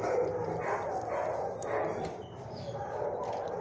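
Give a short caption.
Shelter dogs barking and yipping without a break, the barks overlapping into a steady din.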